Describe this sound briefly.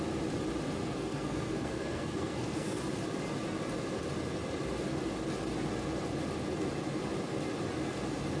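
Steady whirring hum of a motor-driven fan, even throughout.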